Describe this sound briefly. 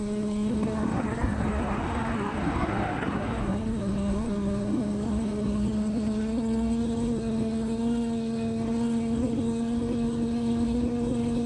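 TBS Discovery quadcopter's electric motors and propellers whining steadily in flight.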